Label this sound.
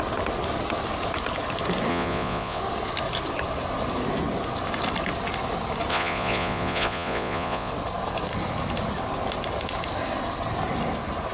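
insects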